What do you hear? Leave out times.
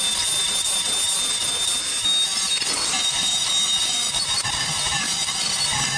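Turning tool cutting a spinning hardwood workpiece on a wood lathe.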